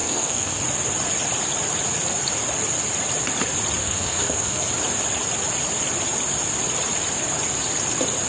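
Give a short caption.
Big river flowing steadily.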